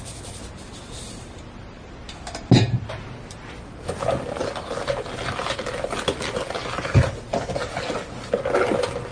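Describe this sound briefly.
Sand pouring from a cup into a plastic tub of wet glue mixture, a faint hiss.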